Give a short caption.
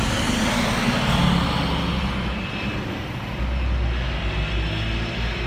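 Navistar VT365 6.0 L V8 turbo-diesel of an International IC CE200 school bus driving along the road, its engine noise swelling and easing, mixed with other passing road traffic.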